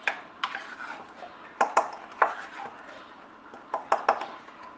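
Wooden spatula stirring a thick sauce in a small stainless-steel pot, scraping and knocking against the metal in irregular sharp clicks.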